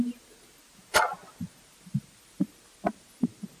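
Footsteps on a stage floor, short dull thuds about two a second, after a single sharp knock about a second in.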